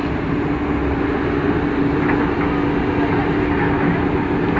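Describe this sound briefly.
JCB tracked excavator's diesel engine running steadily under load, with the crunch and scrape of rubble in its bucket several times as it digs and loads the hopper wagon.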